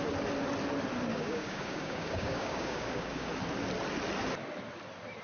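Steady rushing outdoor noise of wind and surf, dropping quieter about four and a half seconds in.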